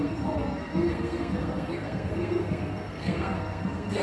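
A woman preaching a sermon through the pulpit microphone and the church's sound system, her speech continuing without a break over a low room rumble.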